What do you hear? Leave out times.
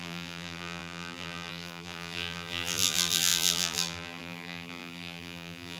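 A budgerigar bathing in a small bath dish on the cage, flapping its wings in the water.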